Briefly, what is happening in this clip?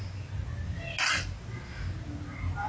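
Kitchen handling noise while mashed potato is shaped by hand around minced kefta: a few sharp clicks and knocks, about five in all.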